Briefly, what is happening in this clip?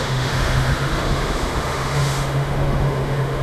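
UAZ off-road 4x4's engine running hard as it drives and slides through snow.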